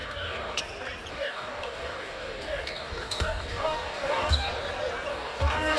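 A basketball dribbled on a hardwood court: a few low bounces, irregularly spaced, loudest near the end, with short sneaker squeaks over a steady murmur of voices in the arena.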